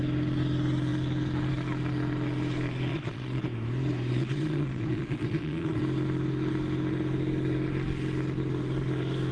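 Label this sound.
tractor engine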